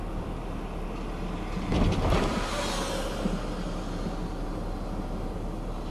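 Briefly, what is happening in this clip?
Steady road and engine noise of a car driving slowly, heard from inside the car.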